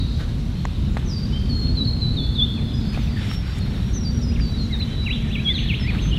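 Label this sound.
cockatoo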